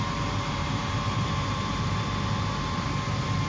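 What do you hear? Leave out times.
Steady machine hum and hiss, deepest in the low range, with a few faint steady tones above it and no change.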